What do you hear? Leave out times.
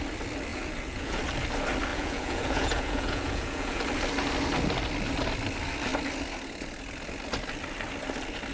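Mountain bike riding down a trail: a steady low rumble of wind and tyres, with many small rattles and clicks from the bike throughout.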